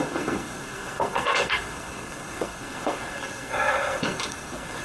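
Metal hand tools clinking and rattling against stern-drive hardware: scattered clicks, a quick clatter of several strikes about one and a half seconds in, and a sharp click near the end, the loudest.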